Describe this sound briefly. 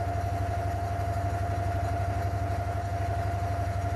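Inboard engine of a wooden abra water taxi running steadily while the boat is under way. It makes a low, even drone with a constant higher-pitched whine above it.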